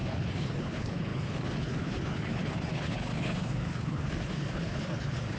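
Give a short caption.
Steady low rumbling noise with a few faint clicks.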